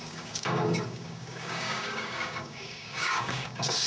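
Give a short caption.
Rattlesnake rattling in stretches of steady buzzing, with muffled voices in between.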